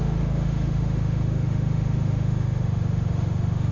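Small motorcycle engine running at a steady speed: a low, even drone with a fast flutter.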